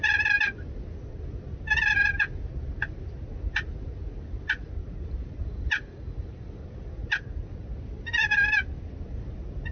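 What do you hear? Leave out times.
Wild turkey calling: about seven short rattling gobbles, spaced irregularly.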